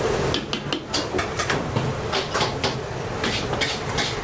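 Metal wok ladle clanking and scraping against a steel wok in irregular quick strikes, several a second, as noodles and bean sprouts are tossed in a stir-fry.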